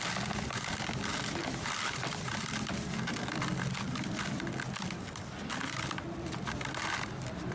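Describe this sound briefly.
Hands digging into and squeezing dry, crumbly red dirt in a tub. It sounds like a dense, gritty crunching made of many tiny crackles, growing louder and softer in waves as the hands press and break up the clumps.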